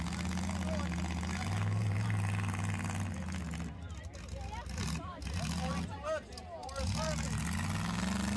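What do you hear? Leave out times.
Several demolition-derby pickup truck engines running and revving together, their pitch repeatedly rising and falling.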